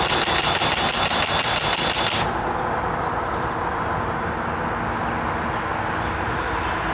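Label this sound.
grease gun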